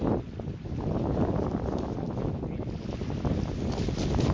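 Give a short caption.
Wind buffeting the microphone in uneven gusts, with small waves washing up onto a sandy shore.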